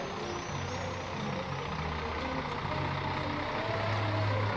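Diesel engine of a Mercedes-Benz articulated lorry passing close at walking pace, getting louder near the end as the cab draws level.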